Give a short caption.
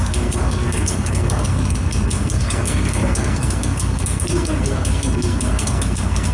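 Kenmore ceiling fan running, its motor giving a steady low hum under a fast, light ticking.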